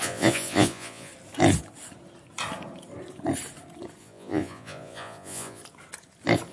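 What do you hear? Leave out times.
Pig grunting: many short calls in an uneven series.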